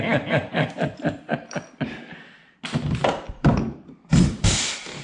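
Pneumatic rivet gun setting a blind rivet through the side skirt into the plastic underbody. In the second half come a few short hisses and clacks, then a sharp crack and a longer blast of exhaust air.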